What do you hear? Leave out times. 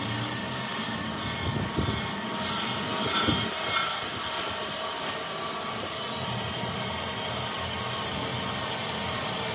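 Workshop tool work on diesel engine parts.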